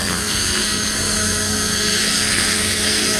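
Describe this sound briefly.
Blade 450 electric RC helicopter flying: a steady motor whine with rotor blade noise.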